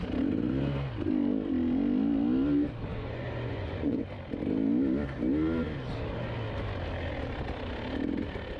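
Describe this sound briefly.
GasGas EC 300 two-stroke enduro motorcycle engine under way, revving up and dropping back over and over as the throttle is opened and closed. Occasional clatter from the bike over rough ground.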